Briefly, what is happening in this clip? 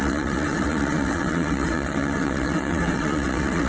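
Steady low machine hum with a rushing noise, unchanging throughout.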